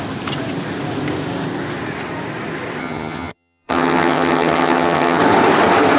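Sugarcane juice press running loudly after a cut about three and a half seconds in, its motor and rollers grinding steadily as crushed cane is fed through. Before the cut, a few light clinks of a spoon and fork on a plate over a murmur of room noise.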